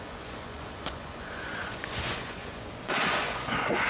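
A Cold Steel Torpedo, a two-pound steel throwing spike, strikes a wooden target once: a single sharp knock about three seconds in, followed by a brief clatter.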